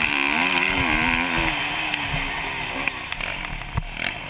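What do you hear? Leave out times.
Kawasaki KX450 dirt bike's four-stroke single-cylinder engine heard from a helmet-mounted camera, revving up and falling back again and again as the rider accelerates and shifts. A steady rush of wind noise sits under it, with occasional sharp knocks.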